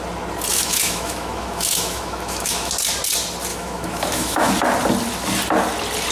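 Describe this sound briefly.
Fresh curry leaves rustled by hand and rinsed under a running kitchen tap in a plastic colander in the sink.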